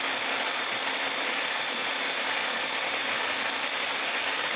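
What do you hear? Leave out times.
Electric drill with a paint-mixing paddle running steadily, blending tung oil into a gallon of milk paint.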